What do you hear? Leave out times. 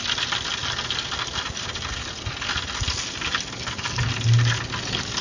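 Charcoal fire sizzling and crackling steadily as fat drips from a rotisserie prime rib onto the hot coals, with a low steady hum underneath.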